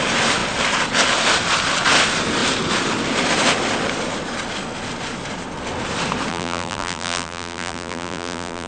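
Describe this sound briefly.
Plastic bag rustling and crinkling as gear is handled.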